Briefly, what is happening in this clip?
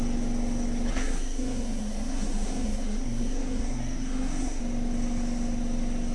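Interior running noise of an SMRT Kawasaki C151 train car: a loud, steady low hum over wheel and track rumble.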